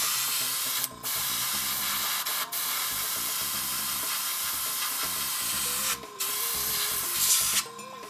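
Gravity-feed airbrush spraying paint with a steady hiss, breaking off briefly three times and stopping about seven and a half seconds in.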